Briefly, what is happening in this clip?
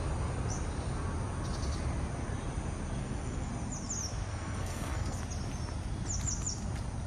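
Outdoor insect chorus.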